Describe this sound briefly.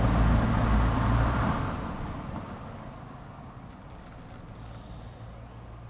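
A passing vehicle.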